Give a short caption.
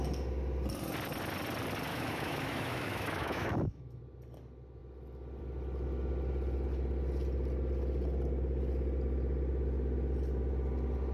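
Pneumatic chipping hammer breaking hardened concrete out of a transit mixer drum, working in bursts.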